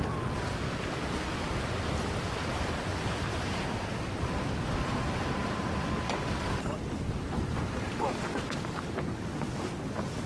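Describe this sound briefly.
Steady rush of wind and sea water around a racing sailboat under way, with wind buffeting the microphone.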